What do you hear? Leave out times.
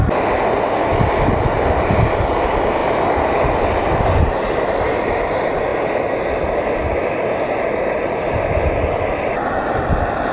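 Liquid-fuel camping stove burning steadily under a pot with a loud, even rushing hiss.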